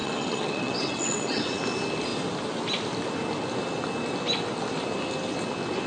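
Outdoor ambience: a steady background hiss with a thin, steady high tone, and a few short, faint bird chirps scattered through it.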